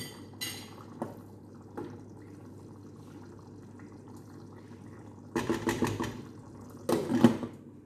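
Stainless-steel cooking pot and its metal lid clinking, with a couple of short ringing clinks near the start, then two louder bursts of clatter about five and a half and seven seconds in as the lid is set on the pot.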